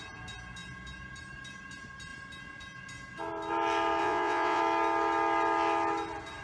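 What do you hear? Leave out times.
Amtrak GE P42DC diesel locomotive sounding its multi-chime air horn for grade crossings: long blasts with one short among them, the grade-crossing signal of long, long, short, long. The last long blast drops in pitch as the locomotive passes, and two more long blasts follow at the lower pitch.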